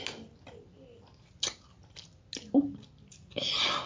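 A child chewing sour Skittles, with a few short wet clicks and smacks of the mouth, then a breathy hiss about three and a half seconds in as he grimaces at the sourness.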